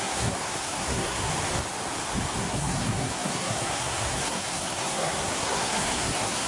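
Wind buffeting the microphone: a steady rushing noise with uneven low rumbles.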